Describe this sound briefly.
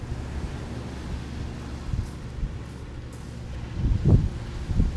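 Wind buffeting the camera's microphone in irregular low rumbling gusts.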